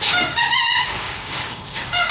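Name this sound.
squeaky toy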